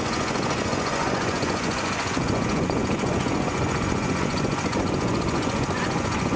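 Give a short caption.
A boat's motor running steadily, heard from on board.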